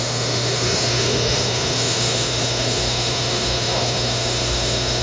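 Techno HDS CNC router lowering its spindle slowly onto the tool-length touch-off sensor during automatic tool measurement: a steady hiss over a low hum. The hiss swells over about the first second, then holds steady.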